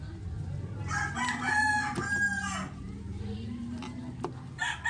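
A rooster crowing twice: a crow about a second in lasting roughly two seconds, and another starting near the end, over a steady low hum.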